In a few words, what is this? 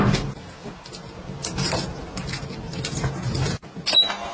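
clothes pegs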